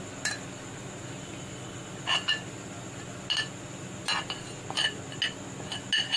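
Metal spoon clinking and scraping against a ceramic plate and glass bowl as spices are pushed off the plate, a dozen or so irregular sharp clinks, the loudest about six seconds in.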